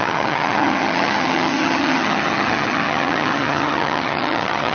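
Lamborghini Huracán's V10 engine running as the car pulls away, a steady low drone over street traffic noise.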